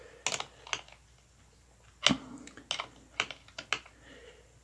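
A 13 mm wrench clicking against a battery terminal nut as it is fitted and worked to snug the cable lug down: about eight sharp metal clicks at irregular intervals.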